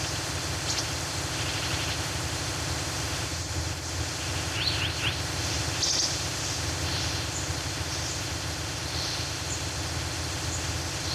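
Forest ambience: a steady background hiss with scattered short, high bird chirps. The loudest chirp comes a little past halfway.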